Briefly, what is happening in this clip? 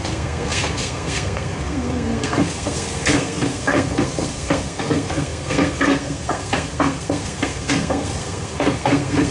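A metal cooking utensil clinks and scrapes against a pan as food is stirred over a gas burner.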